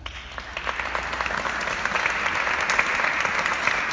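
Small audience clapping hands, the applause starting about a third of a second in, building over the first second and then going on steadily.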